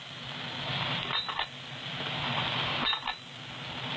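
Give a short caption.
Automatic paddu (rice appe) making machine running.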